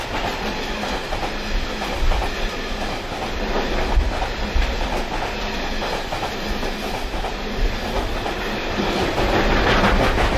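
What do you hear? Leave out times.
Freight train wagons rolling past, wheels clattering over the rail joints with irregular knocks.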